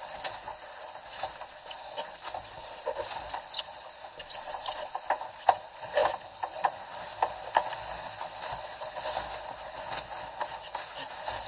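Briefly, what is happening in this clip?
Water rushing and splashing along the hull of a Cherub sailing skiff moving fast through chop, with frequent sharp slaps and knocks from waves and spray hitting the boat.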